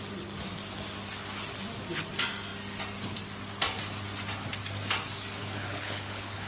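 Steady electric hum of a vertical fiber baler's motor running, under a hiss of noise, with a few sharp clicks and knocks scattered through the middle.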